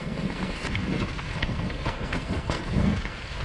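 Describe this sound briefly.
Mountain bike rolling down a rocky singletrack: tyres crunching over stones and dirt, with frequent short knocks and rattles from the bike over rough ground, over steady wind noise on the microphone.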